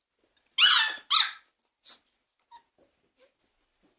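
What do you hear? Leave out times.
Cocker Spaniel puppies at play.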